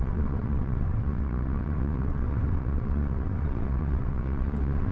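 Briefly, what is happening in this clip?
Car driving steadily: a constant low rumble of road and engine noise.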